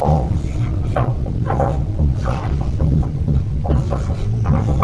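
Dry-erase marker writing on a whiteboard: a string of short, faint strokes as figures are written out, over a steady low hum.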